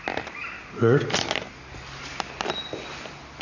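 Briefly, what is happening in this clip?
Footsteps and handling knocks as someone walks across a tiled floor strewn with debris, broken by a few short vocal sounds.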